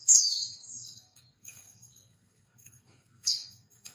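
Female white-eye (pleci) calling: a loud, high call that sweeps downward about a third of a second in, trailing into a softer note, then a shorter call near the end, with faint little chirps between.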